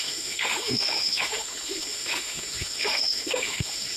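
Stream water splashing and sloshing as a hand scoop net is worked through it by a wader. Twice, a quick high chirping trill of about six notes sounds in the background.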